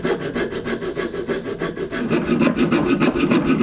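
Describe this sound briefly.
Coping saw cutting through a thick beech block with quick, even back-and-forth strokes.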